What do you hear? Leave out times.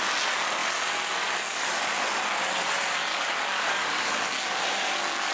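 A field of street stock race cars lapping a short oval at speed. Their engines make a continuous loud drone, with pitch sliding up and down as cars pass.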